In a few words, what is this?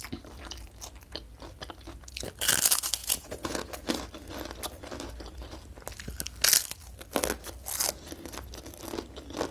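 chewing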